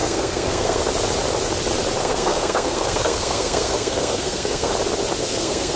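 Steady running noise of a moving passenger train heard through an open coach window: a dense rattle and rumble of wheels on rail, with a steady hiss above it.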